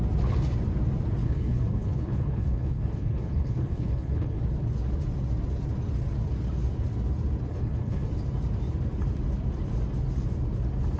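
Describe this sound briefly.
Airliner cabin noise of an Airbus A350-900 landing.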